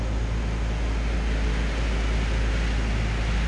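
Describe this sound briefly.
Cessna 172 Skyhawk's piston engine and propeller droning steadily on final approach, heard inside the cabin.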